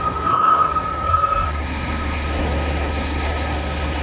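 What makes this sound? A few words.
reversing alarm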